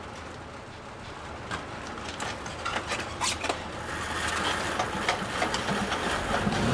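A moped being started and ridden off. Clicks and knocks come first, then its small two-stroke engine catches about halfway through and revs up, rising in pitch as it pulls away.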